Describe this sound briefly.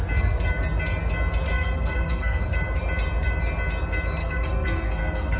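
Norfolk Southern diesel-electric freight locomotive's engine running with a steady, rhythmic drone as the train starts to creep forward.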